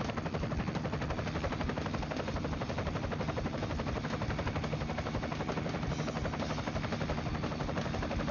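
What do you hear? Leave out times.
Helicopter rotor sound: a rapid, steady chopping that starts abruptly and runs on without change.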